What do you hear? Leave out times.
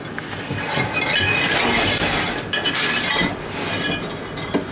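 A Dumeril's monitor taking food from metal feeding tongs.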